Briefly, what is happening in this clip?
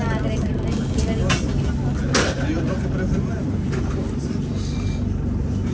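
Engine and road noise of a single-decker bus heard from inside the cabin.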